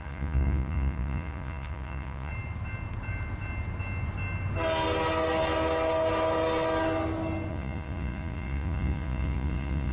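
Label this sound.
train horn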